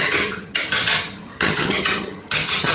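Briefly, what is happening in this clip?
Hammer striking a wood chisel, cutting a shallow mortise into a wooden door jamb.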